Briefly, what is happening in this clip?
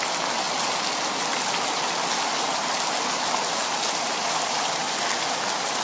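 Fountain with many small jets falling into its pool: a steady splashing patter of water.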